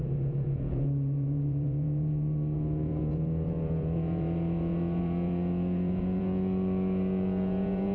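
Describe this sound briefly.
Engine of the camera-carrying vehicle running loud and steady at highway speed. Its pitch dips.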